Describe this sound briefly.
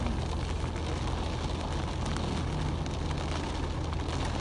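Steady low drone of a car heard from inside its cabin, the engine running in slow traffic, with heavy rain on the windshield.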